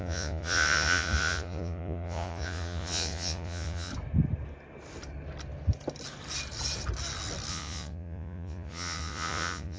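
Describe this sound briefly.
Spinning reel being cranked against a heavily bent rod with a fish on: irregular whirring and clicking from the reel's gears, with a low steady hum underneath. A few sharp knocks stand out.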